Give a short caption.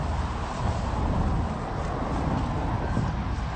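Steady road traffic noise with a heavy low rumble and no distinct events.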